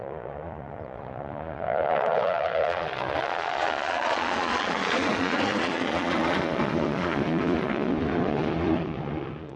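Thunderbirds F-16 fighter jets flying past low in formation. The jet noise swells sharply about one and a half seconds in and stays loud, its rumble dropping in pitch as they pass, then fades and cuts off suddenly near the end.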